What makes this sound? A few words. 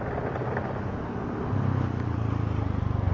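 propeller aircraft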